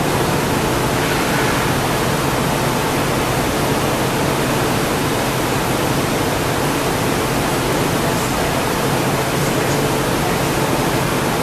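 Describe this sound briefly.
Steady loud noise of a glassblowing hot shop's furnace and glory hole burners and ventilation fans, with a low hum underneath.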